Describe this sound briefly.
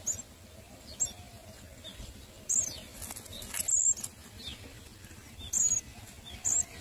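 Songbird nestlings begging at the nest as an adult feeds them.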